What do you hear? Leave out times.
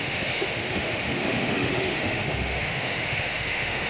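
Steady rushing noise of wind buffeting a phone microphone outdoors, with a flickering low rumble underneath.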